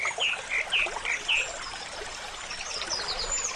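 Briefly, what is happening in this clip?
Small songbirds chirping over a steady hiss.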